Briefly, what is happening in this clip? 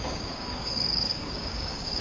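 Insects chirping.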